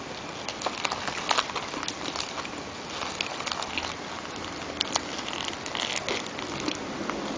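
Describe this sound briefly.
A person chewing a mouthful of bread roll close to the microphone.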